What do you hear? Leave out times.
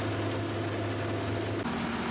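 Heavy diesel engines of a Ford dump truck and an asphalt paver running steadily while the truck feeds hot asphalt into the paver. The engine hum changes abruptly several times.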